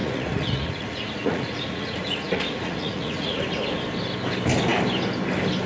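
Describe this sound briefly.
Hooves of a loping reining horse landing softly on deep arena dirt, with one heavier thud late on, over a steady low hum and faint bird chirps.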